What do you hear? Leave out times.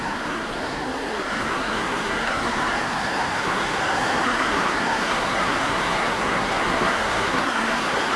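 Rushing water of a small rocky mountain stream tumbling down a narrow channel: a steady, even rush of white water.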